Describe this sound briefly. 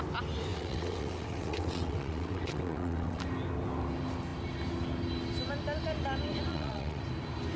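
A steady low rumble of distant engine noise.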